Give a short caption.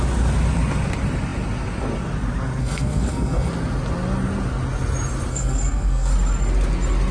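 Engine idling: a low, steady rumble with scattered sharp clicks.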